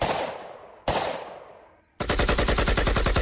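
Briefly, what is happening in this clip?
Gunfire: heavy single shots, each dying away with a long echo.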